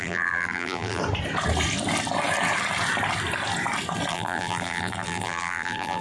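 Fish and okra curry bubbling on the boil in a pot: a steady, dense crackle of small bubbles popping.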